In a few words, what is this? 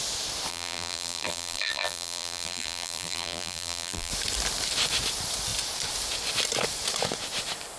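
frying pan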